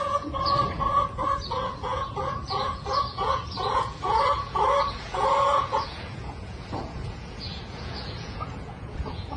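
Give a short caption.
A chicken cackling. It gives a drawn-out note.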